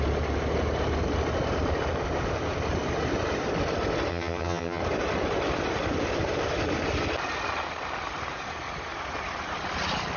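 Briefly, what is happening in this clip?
Motorbike on the move: the engine runs under a continuous rush of wind and road noise.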